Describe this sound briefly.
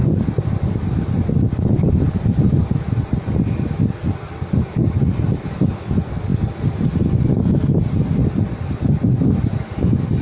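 Moving air buffeting the microphone.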